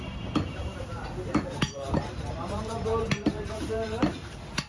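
A heavy butcher's knife chopping beef on a wooden chopping block: about seven sharp, irregular strikes, roughly one a second.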